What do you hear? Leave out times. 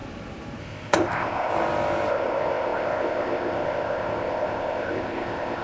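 GenScript AmMag SA magnetic-bead purification instrument running.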